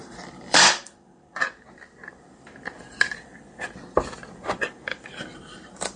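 Ring-pull lid of a coconut milk can popping open with a sharp crack about half a second in, followed by smaller metallic clicks and knocks as the lid is peeled back and the can handled.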